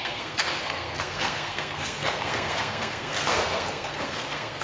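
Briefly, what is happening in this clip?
Inline hockey warm-up: sticks slapping pucks, with repeated thuds and cracks of pucks striking the boards and goal, over the steady hiss of skate wheels rolling on the rink floor.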